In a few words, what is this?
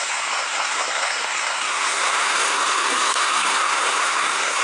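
rain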